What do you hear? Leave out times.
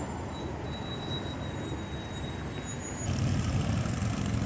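Road traffic noise: a steady rumble of vehicles and tyres on a busy multi-lane road.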